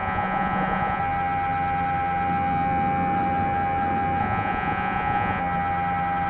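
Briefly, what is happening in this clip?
HobbyZone Super Cub's electric motor and propeller running steadily in flight, picked up by a camera mounted under the wing: a loud, even whine with one strong held tone.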